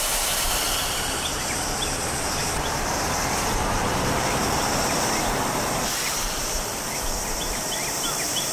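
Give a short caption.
Outdoor nature ambience.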